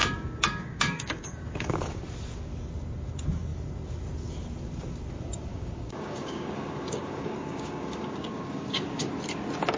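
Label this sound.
hammer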